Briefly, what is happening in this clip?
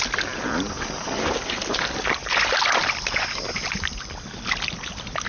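Hands splashing and scooping through shallow muddy water while grabbing fish, in irregular splashes and sloshes.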